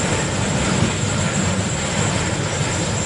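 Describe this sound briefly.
Passenger train coaches rolling past at close range, steel wheels clattering over the rail joints.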